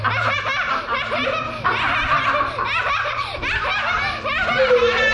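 Several people laughing together, the laughter running on without break.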